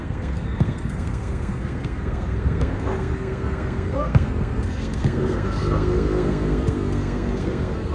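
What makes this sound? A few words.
ball kicks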